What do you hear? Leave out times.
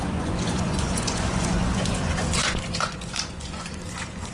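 German Shepherd dog chewing and gnawing a piece of raw chicken, with wet smacking and sharp crunches of bone at irregular moments. A steady low hum runs underneath.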